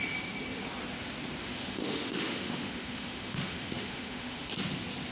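Futsal ball kicked and bouncing on an indoor court: a pair of sharp thuds about one and a half seconds in, then two more about a second apart, over the steady background noise of a large hall.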